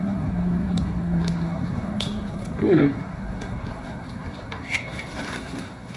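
A woman chewing seafood boil with her mouth closed, humming a low steady 'mmm' for the first two seconds or so and a short falling hum about three seconds in, with scattered wet mouth smacks and clicks.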